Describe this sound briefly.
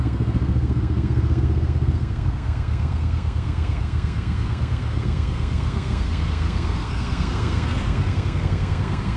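Street traffic of motorbikes and cars.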